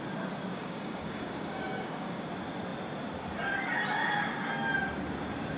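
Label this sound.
rooster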